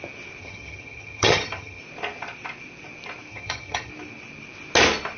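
Knocks on a motorcycle's rear wheel and axle, driving the axle forward in the swingarm slots to take up the slack in the drive chain. There is one sharp knock a little under one and a half seconds in, a few faint ticks, then three loud knocks in quick succession near the end.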